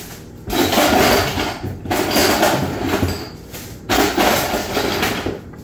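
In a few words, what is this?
ice cubes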